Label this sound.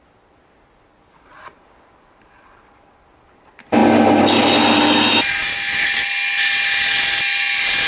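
bandsaw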